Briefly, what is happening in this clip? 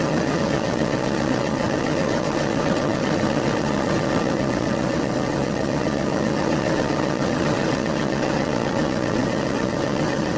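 Steady engine hum, like an idling engine.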